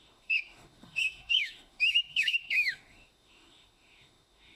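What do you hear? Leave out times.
Silver-eared mesia singing.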